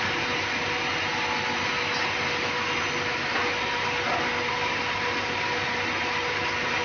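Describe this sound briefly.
CNC turning lathe running, its chuck spinning at speed under coolant spray with a drill in the turret at the workpiece: a steady machine noise with a constant whine, broken by a few sharp ticks.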